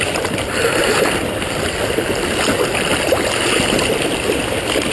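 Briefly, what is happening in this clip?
River water lapping and gurgling close by, a steady rush of current.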